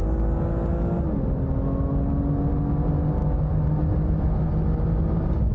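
BMW M2's turbocharged inline six-cylinder engine pulling hard under acceleration. Its note rises steadily, drops suddenly with an upshift about a second in, then climbs again. Near the end the clear engine note gives way to a rougher low rumble.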